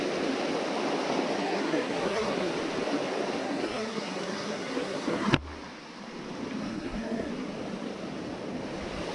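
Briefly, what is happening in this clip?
Small forest waterfall rushing and splashing down over mossy rocks in a steady stream of water noise.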